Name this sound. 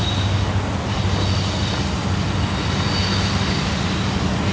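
freight train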